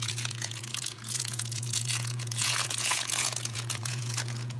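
Foil wrapper of a Pokémon trading card booster pack crinkling and tearing as it is opened by hand, loudest a little before halfway, over a steady low hum.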